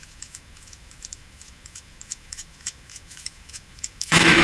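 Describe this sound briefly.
Small metal clicks and taps of a ring spanner on the pivot bolts of a Mafac Racer centre-pull brake as its aluminium arms are taken apart.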